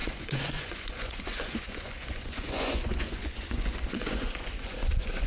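Commencal Meta V4.2 mountain bike riding downhill over a trail of dry fallen leaves: tyres crunching through the leaves, with the chain and frame clattering and ticking over the bumps, and a low rumble of wind on the microphone. A heavy thump about four and a half seconds in as the bike hits a bump.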